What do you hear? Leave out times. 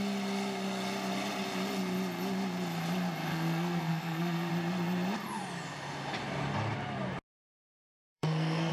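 Turbocharged diesel pickup pulling a weight sled at full throttle, its engine held at high rpm under load with a high turbo whistle.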